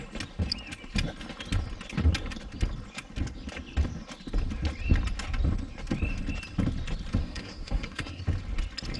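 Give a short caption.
Footsteps walking along a wooden boardwalk covered in wire mesh, a steady run of dull thumps and small clicks at walking pace.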